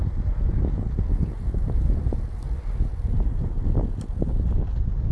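Wind buffeting a phone's microphone while riding a bicycle, a heavy low rumble that keeps fluttering, with a few short knocks scattered through it.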